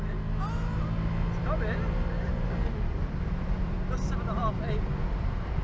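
VW Golf II GTI heard from inside the cabin while driving: a steady engine drone with road rumble, turning rougher and noisier about halfway through.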